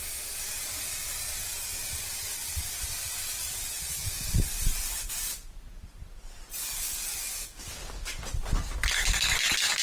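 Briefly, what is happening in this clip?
Aerosol spray-paint can hissing in two long bursts onto an engine oil pan.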